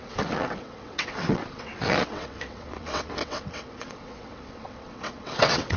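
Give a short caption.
Sharp clicks and snaps in irregular clusters from a homemade high-voltage surge-test rig as 2 kV pulses are applied to a BK Precision 2703C multimeter.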